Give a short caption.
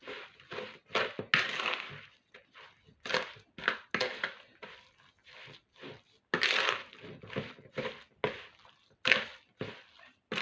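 Hand mixing a thick, wet conkie batter of grated pumpkin, coconut and cornmeal in a plastic bowl.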